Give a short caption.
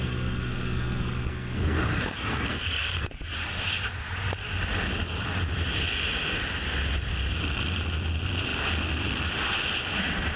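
A small plane's engine drones steadily through the open door.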